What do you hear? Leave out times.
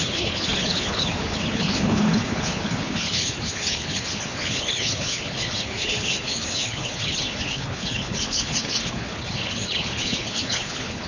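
A crowd of caged budgerigars and zebra finches chirping and chattering without a break.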